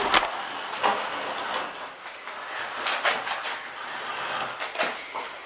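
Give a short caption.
Irregular wooden knocks and scrapes as long softwood mast staves are handled and shifted on trestles.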